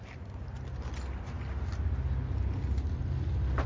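Low, fluctuating rumble of wind buffeting the microphone, growing slowly louder, with a few faint clicks.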